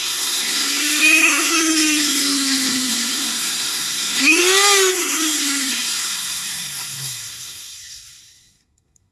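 Dremel rotary tool motor spinning up to a steady whine. Its pitch jumps up briefly about halfway through, then winds down and stops.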